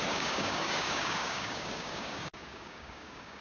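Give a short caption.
Small sea waves breaking and washing over rocks at the water's edge: a steady hiss of surf that swells a little and eases.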